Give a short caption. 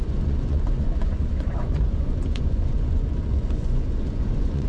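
Steady low rumble of a car's engine and tyres on a wet road, heard from inside the cabin while driving in rain, with several short sharp sounds from the street now and then.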